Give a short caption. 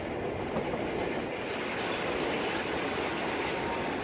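Narrow-gauge train running at speed, heard from an open coach window.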